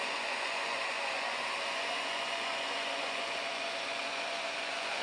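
Water-fed diamond core drill running steadily while cutting reinforced concrete: a continuous motor whine over a rushing hiss.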